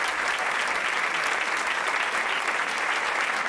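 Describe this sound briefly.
Audience applauding steadily at a curtain call, a dense even clapping.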